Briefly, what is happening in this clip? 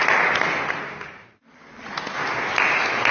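Audience applauding: dense, steady hand-clapping.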